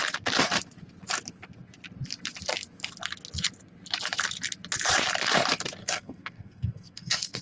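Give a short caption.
Foil trading-card pack wrappers being torn open and crinkled in hand.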